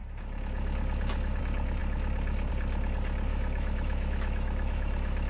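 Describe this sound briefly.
Kioti DK40se tractor's diesel engine running steadily, driving the PTO skidding winch as it takes up light tension on its cable.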